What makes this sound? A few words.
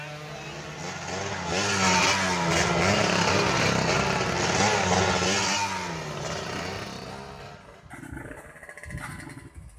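motorcycle engine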